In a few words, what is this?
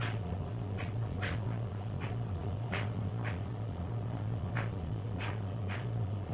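spoon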